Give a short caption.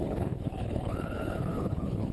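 Freefall wind rushing hard over the camera's microphone as a tandem skydiving pair leaves the helicopter and falls.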